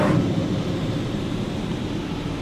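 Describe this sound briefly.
High-pressure rinse jets of a touch-free automatic car wash spraying water over a truck, heard from inside the cab.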